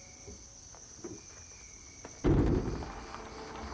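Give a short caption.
Two heavy thuds.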